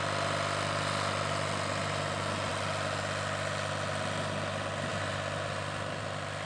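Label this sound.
tractor engine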